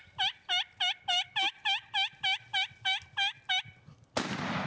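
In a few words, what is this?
turkey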